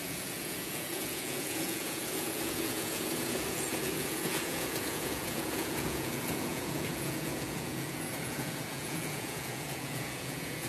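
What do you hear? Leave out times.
Märklin H0 model train, a 1962 BR 23 steam locomotive model hauling open freight cars, running steadily along the track.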